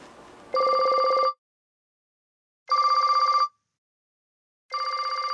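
Telephone ring for an outgoing call: three short trilling rings, about two seconds apart, with dead silence between them.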